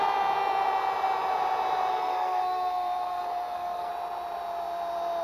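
A Brazilian TV football commentator's long drawn-out goal cry, 'Gooool', held as one unbroken note that sags slightly in pitch before breaking off near the end, over stadium crowd noise.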